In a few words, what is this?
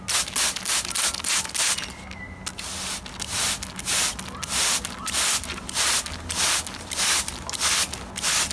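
spray bottle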